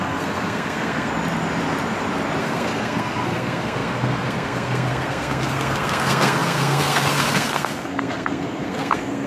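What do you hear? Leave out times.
City road traffic.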